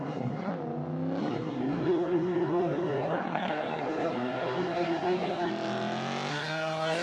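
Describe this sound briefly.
Supercharged BMW M3 E92's V8 engine revving up and down repeatedly as the car drifts, with tyres squealing under the slides.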